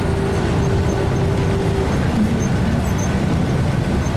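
Steady engine and road noise inside a moving bus driving through heavy rain. A steady hum in the mix stops about two seconds in.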